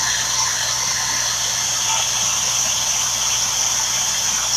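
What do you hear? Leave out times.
Steady background noise: an even hiss with a high, steady whine and a low hum underneath.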